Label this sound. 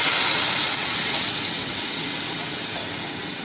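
sizzling liquid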